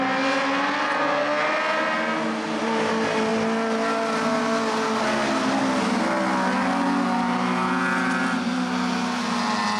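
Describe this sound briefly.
Small 1300 cc touring-car engines (Lada, Samara and Zastava racers) running hard past on a wet track, several at once, their notes rising and falling as the drivers shift gears and lift off.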